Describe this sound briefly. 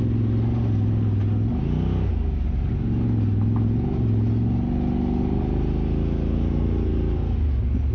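Side-by-side UTV engine running under changing throttle, its pitch rising and falling again and again over a steady low rumble.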